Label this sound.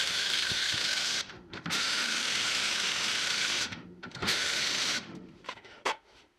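impact wrench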